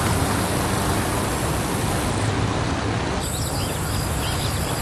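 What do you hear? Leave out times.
Car driving down an open road, heard from inside the cabin: a steady low rumble of engine and tyre noise.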